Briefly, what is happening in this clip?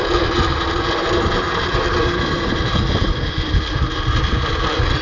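QS Motor 2000 W mid-drive electric motor of a custom pit bike whining under way.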